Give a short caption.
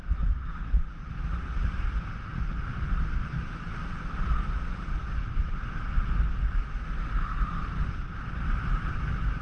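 Wind buffeting the microphone of a skier's action camera during a fast run, with the hiss and scrape of skis on packed snow.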